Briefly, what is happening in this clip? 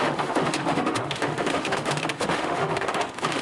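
Marble-sized hail pounding on a vehicle's roof and windshield in a dense, steady clatter.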